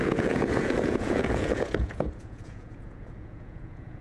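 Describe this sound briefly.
A car tyre rolling over brittle and soft things on asphalt (crusty bread rolls, dry rice noodles, citrus fruit) and crushing them.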